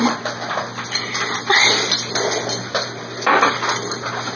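A person slurping and munching watermelon flesh straight from the rind, with face pressed into the fruit. The wet, irregular slurps are strongest about two seconds in and again about three and a half seconds in.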